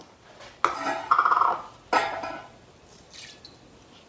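Kitchenware being handled: a pot and a glass jar knock and clink about a second in and again about two seconds in, with a brief ring after the first, and a fainter clink a little later.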